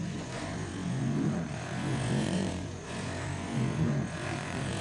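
Electric orbital polisher running steadily with its foam pad pressed on a car's painted hood, spreading wax; a continuous motor hum whose pitch wavers a little as the pad is moved and pressed.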